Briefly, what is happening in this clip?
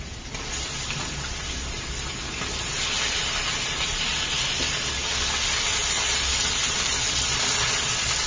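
Oil sizzling steadily in an aluminium wok as boiled pork belly (liempo) is deep-fried crisp.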